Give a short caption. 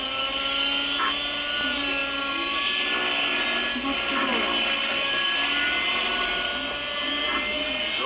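Model helicopter's O.S. 61 two-stroke glow engine and rotors running in flight. The engine note slides up and down as it manoeuvres, with a few short clicks.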